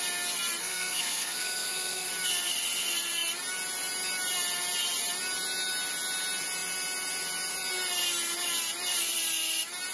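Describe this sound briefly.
Small Dremel-type rotary tool running with a thin cutting disc, grinding the edge of a jasper pebble ring to shape.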